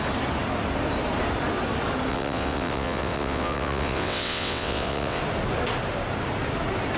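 Steady curbside traffic rumble from idling and passing vehicles, with a short hiss about four and a half seconds in.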